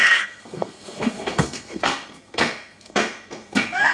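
A voice laughing or shouting cuts off about half a second in. Short, sharp breaths and gasps follow at irregular intervals, from the burning of a Scotch bonnet pepper just chewed.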